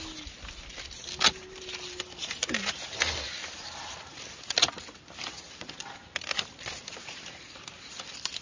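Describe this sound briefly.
Irregular crinkling and tearing with sharp crackles, as of something being handled, plus a few faint, short pitched calls.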